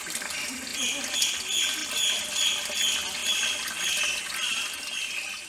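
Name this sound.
animal call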